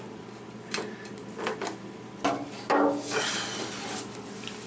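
Stainless steel double sink being handled and turned over: a few light knocks, then a louder knock about three seconds in that rings briefly like struck sheet metal, followed by a short rustle.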